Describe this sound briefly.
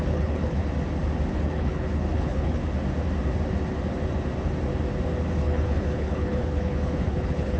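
Jet airliner cabin noise with the engines running at low power while the plane stands or taxis: a steady low rumble and hiss with a faint steady hum.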